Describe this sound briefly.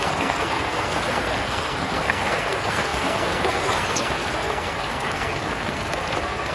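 Steady rush of a fast-flowing river current, a continuous even hiss of moving water.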